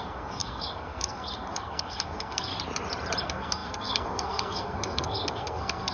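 Ratchet cable cutter clicking, about three clicks a second, as its handle is pumped to cut through 6mm 3-core steel-wire-armoured cable.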